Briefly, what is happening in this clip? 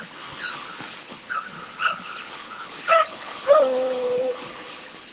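A beagle pack giving tongue on a hare's trail, faint. Scattered short yelps and bays.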